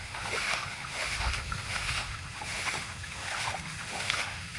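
Water splashing and sloshing as a cloth bag net is swept again and again through shallow pond water, in repeated surges roughly every three-quarters of a second.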